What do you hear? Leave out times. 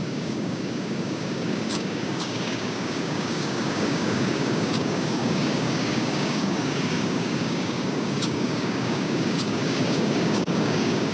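Ocean surf breaking and washing up a sandy beach.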